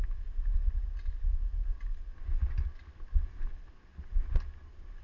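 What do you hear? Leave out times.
Deep, steady rumble of wind buffeting a handlebar-mounted camera and wheels rolling over a leaf-covered dirt trail on a dog-drawn rig.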